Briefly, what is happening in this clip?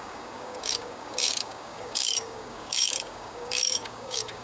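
A ratchet wrench clicks in about ten short runs as a 17mm socket undoes the nylock nut on a tie rod end ball joint. The first few runs are longer and louder, the later ones shorter.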